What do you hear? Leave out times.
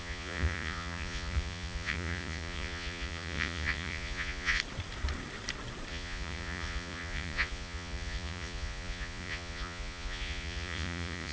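Muffled underwater water noise heard from a submerged camera: a low rumbling wash with scattered sharp clicks and a few dull thumps.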